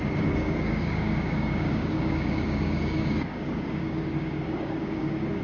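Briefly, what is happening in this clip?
Vertical TMR feed mixer running, heard from inside its steel tub: its twin auger screws turn through haylage with a steady mechanical rumble and a thin high tone.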